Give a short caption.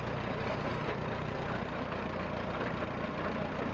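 Old crawler tractor's engine running steadily with a rapid, even beat.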